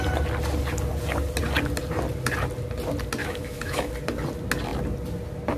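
A ladle stirring mushrooms and broth in an aluminium wok, with irregular light clicks and scrapes of the ladle against the metal.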